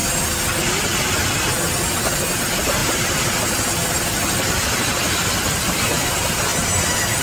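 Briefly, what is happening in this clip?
Large vertical band saw running and cutting through a log, a steady, dense cutting noise that does not let up, with the hum of other sawmill machinery under it.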